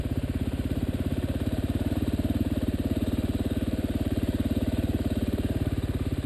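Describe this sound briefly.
Dirt bike engine running steadily at low speed on a rough trail.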